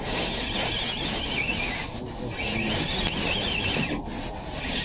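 Fishing reel being cranked to retrieve line on a hooked fish: a steady rasping whir with a wavering whine over it, stopping briefly twice as the winding pauses.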